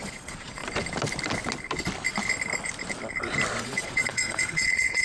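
Campfire crackling with several sharp pops, with the movement of a shepherd settling down on the ground in a heavy sheepskin cloak. A faint steady high whine runs beneath.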